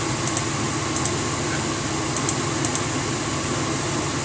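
Steady background hiss of room tone, with a few faint light ticks.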